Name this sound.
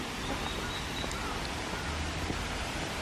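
waterfall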